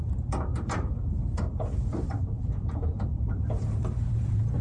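A string of small irregular clicks and scrapes as a key is worked and turned in the keyhole lock of a Subaru Sambar truck's rear engine cover.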